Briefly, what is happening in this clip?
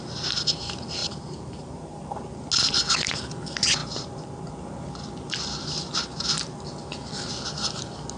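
Wet chewing and lip smacks of someone eating soft, creamy durian flesh close to the microphone.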